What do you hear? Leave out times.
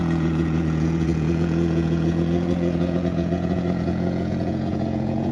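Force 125 hp two-stroke outboard motor running steadily at idle out of the water.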